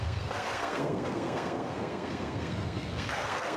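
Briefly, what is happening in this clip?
Audified seismogram of the 2017 Botswana magnitude 6.5 earthquake: the ground-motion recording sped up into sound. It plays as a loud, rough, thunder-like rumble that surges several times.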